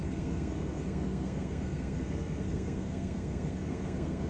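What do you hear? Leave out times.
Mercedes-Benz O305 city bus heard from inside the cabin while driving.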